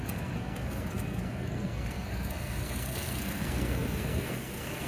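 Steady engine and road rumble of a vehicle heard from inside the cab while driving.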